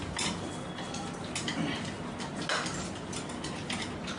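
Chopsticks clicking and scraping against plates as several people eat noodles quickly, with scattered small clicks and one sharper click about two and a half seconds in.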